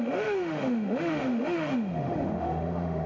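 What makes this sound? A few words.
motorcycle engine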